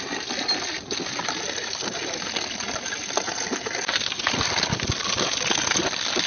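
Water running from a hose and splashing into a precast concrete ring pit: a steady rushing noise with small splashes and ticks.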